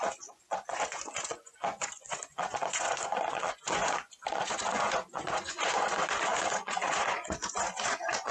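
Air-filled foil Starpoint balloons crinkling and rustling under the hands as they are rolled up and tied: faint, irregular crackles, sparse at first and busier from a couple of seconds in.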